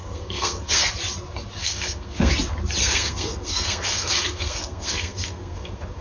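Hands rubbing makeup-removing balm over the skin of the face: a series of faint, soft strokes. One sharp thump about two and a half seconds in.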